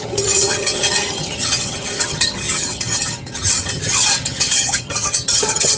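A spoon stirring sugar into water in a glass, scraping and clinking against the sides as the large sugar grains dissolve.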